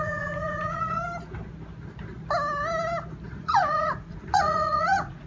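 Chihuahua whining: one long, steady high whine, then after a short pause three shorter whines of about half a second each.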